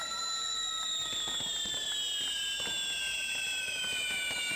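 Fireworks display finale: several high whistles slide slowly down in pitch together over a dense crackle of small pops.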